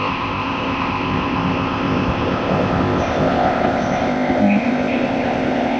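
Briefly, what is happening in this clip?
Subway train pulling out of the station.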